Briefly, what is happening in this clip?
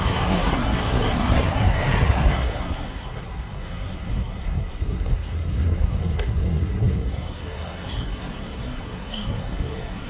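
Wind buffeting the microphone.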